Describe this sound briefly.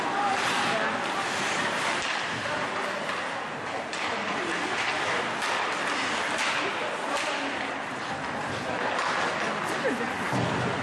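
Ice hockey play in an indoor rink: skates on the ice and sticks and puck knocking, with scattered sharp thuds against the boards, under spectators' indistinct chatter.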